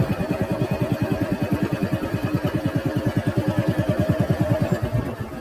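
Small motor-vehicle engine running at a steady speed on the move, a low, even pulsing of about ten beats a second.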